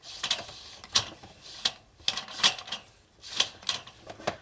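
Sewer inspection camera's push cable and reel clicking and clattering as the camera is fed down a drain line. The sharp clicks come at an uneven pace, about one or two a second.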